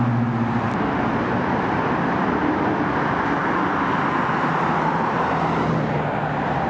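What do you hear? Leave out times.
1969 Oldsmobile Cutlass S's 350 Olds V8 running with a loud exhaust heard at a distance.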